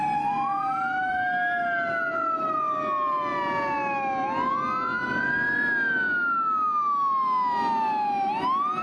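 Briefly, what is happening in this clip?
Fire apparatus siren wailing in repeated rising-and-falling sweeps.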